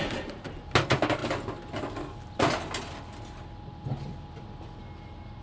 Nablus, Palestine, waste dump, man collecting scap metal